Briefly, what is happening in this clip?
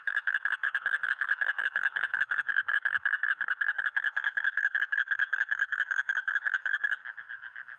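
A toad calling at close range.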